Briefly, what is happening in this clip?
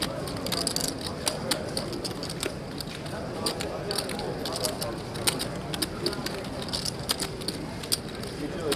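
Poker chips clicking and clacking irregularly as players handle and shuffle them at the table, over a steady murmur of background voices.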